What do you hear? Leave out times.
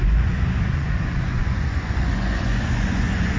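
Large tractors' diesel engines running steadily as they drive past one after another.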